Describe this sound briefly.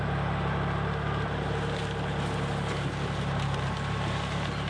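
Kubota compact tractor's diesel engine running steadily, with repeated sharp chops and the crackle of branches being cut and broken.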